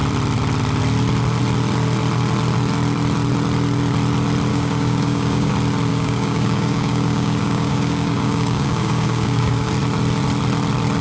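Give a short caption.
Air-cooled Volkswagen flat-four engine on an open test stand running flat out through open exhaust stacks, throttle held wide open with the carburetor return spring removed, being run to destruction.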